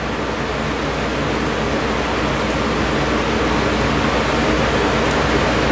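Steady hiss of microphone background noise that slowly grows louder, with a few faint clicks.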